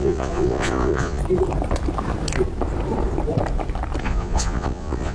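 Close-miked chewing of a soft, chilled cream-filled ice bread (snow-skin bun), with wet mouth clicks and smacks at an irregular pace.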